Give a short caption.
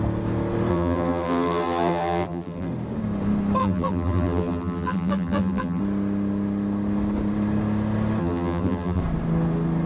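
Toyota 2JZ inline-six swapped into a Nissan 300ZX, heard from inside the cabin, accelerating hard through the gears at about three-quarter throttle.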